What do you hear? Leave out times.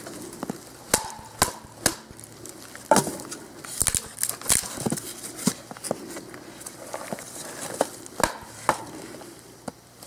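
Cold Steel Trail Hawk tomahawk chopping into a small upright length of dead wood to split it, about twenty sharp chops at an uneven pace.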